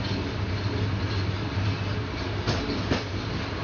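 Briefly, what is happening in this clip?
Rumble and rattle of a passenger train's carriage running along the track, heard from aboard the rear coach, with irregular clicks of the wheels over rail joints. It grows slowly louder.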